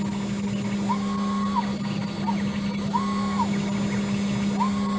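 CNC router running a clean-up pass with a 1/8-inch two-flute end mill. Under a steady spindle hum, the stepper motors whine about four times as the axes make short moves, each whine rising in pitch, holding and falling away.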